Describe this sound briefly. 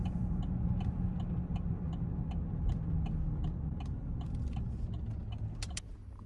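Car driving, heard from inside the cabin.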